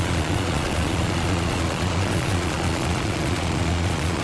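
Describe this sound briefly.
Heavy machinery engine running steadily: a low hum under a broad rattling hiss.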